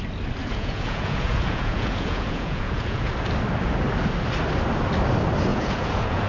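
Steady wind rumbling on the microphone, over the wash of surf.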